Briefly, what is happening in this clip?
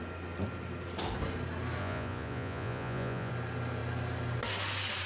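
Chamber vacuum sealer running a cycle on a bagged beef rib.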